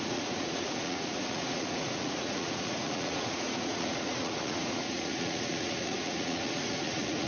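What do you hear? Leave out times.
Waterfall's steady rushing roar, growing gradually louder.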